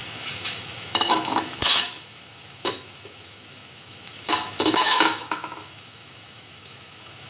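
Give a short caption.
Split chickpea fritters frying in hot oil, sizzling steadily with scattered small taps of a metal spoon moving them in the pan.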